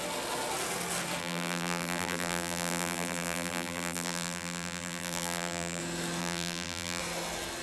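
An engine running steadily: a constant hum that comes in about half a second in, over a steady rushing noise.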